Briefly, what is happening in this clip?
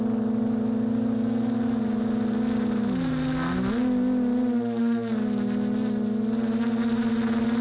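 Drone's electric motors and propellers, recorded from its own onboard camera.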